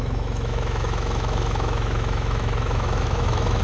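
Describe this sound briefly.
Small engines on an electrofishing boat, the generator and the outboard motor, running steadily with a low pulsing rumble.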